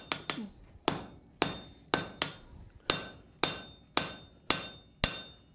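Hand hammer striking a glowing forge-welded billet on a steel anvil, about two blows a second with a few quick double taps, each blow ringing briefly; the end of the stacked bar is being drawn down to a point.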